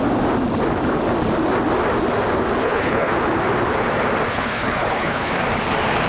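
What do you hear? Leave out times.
Electric motors and propellers of an FPV aircraft, heard from its onboard camera, whining with a pitch that rises and falls as the throttle changes. Wind rushes over the microphone throughout.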